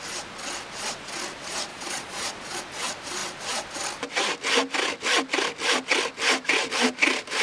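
Handmade wooden buck saw cutting through a log with steady back-and-forth rasping strokes, growing louder and sharper from about halfway through.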